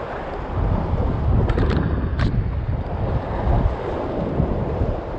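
Ocean waves washing against jetty rocks, with wind buffeting the microphone; a few short sharp clicks about one and a half seconds in.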